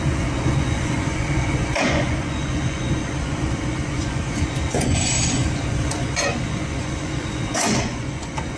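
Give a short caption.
Steady hum of an idling automatic pattern sewing machine and workshop, broken by scattered sharp clicks and knocks as strap webbing and a metal ratchet buckle are set into the sewing clamp.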